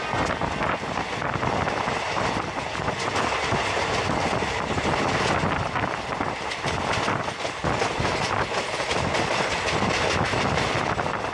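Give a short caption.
Passenger train coaches running at speed, wheels clattering irregularly over the track over a steady running rumble, heard from an open coach doorway.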